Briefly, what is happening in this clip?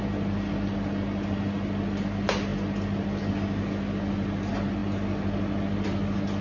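Steady hum of bakery kitchen machinery.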